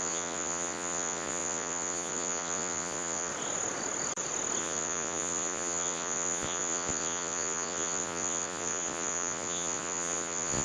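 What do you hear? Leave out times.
Forest insects shrilling in a steady high chorus, with a softer pulsing trill beneath, over the even rush of a flowing river.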